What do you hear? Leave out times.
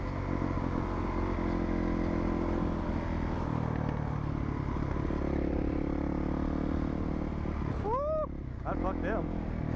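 Yamaha WR450 supermoto's single-cylinder four-stroke engine under way, its pitch rising and falling with the throttle, with wind rushing over a helmet-mounted microphone.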